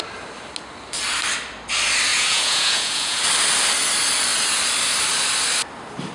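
Aerosol can of Trim-Tex 847 spray adhesive spraying glue onto plasterboard: a short burst, then one long steady hiss of about four seconds that cuts off suddenly. A few sharp clicks come before the spraying.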